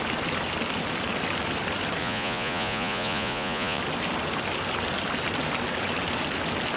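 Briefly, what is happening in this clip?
Steady rush of running, splashing water.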